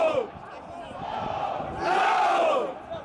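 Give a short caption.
Football crowd chanting in unison.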